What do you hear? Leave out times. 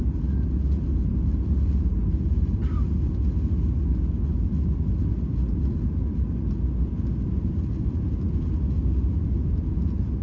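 Steady low rumble of a Boeing 737 MAX 8's passenger cabin under way, the drone of engines and airflow.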